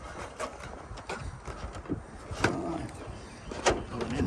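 Scattered light clicks and knocks, about five in all, as a metal roof-edge trim piece is slid and pressed into place by hand.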